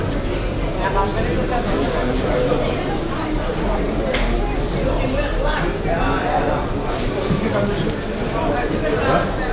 Funchal, Mercado dos Lavradores - Mercado dos Lavradores
(binaural) walking around worker's market in Funchal. it wasn't very busy at that time. vendors setting up their stands, laying out goods for sale. the fish are being clean out and cut in the other room.